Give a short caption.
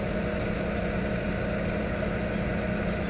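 Diesel locomotive's engine running steadily at low revs, a constant low drone, as the locomotive moves slowly past.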